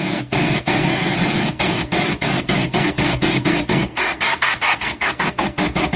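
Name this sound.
air blow gun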